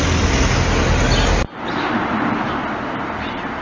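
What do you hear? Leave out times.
Outdoor street ambience with a heavy low rumble.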